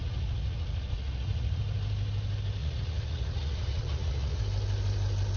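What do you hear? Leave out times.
Vintage Plymouth diesel mine locomotive's engine running steadily with a deep hum as it hauls ore cars out of the adit.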